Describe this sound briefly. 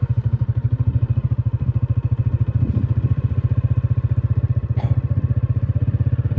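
Small motorcycle engine running at a steady pace while riding, a constant low hum of fast even firing pulses.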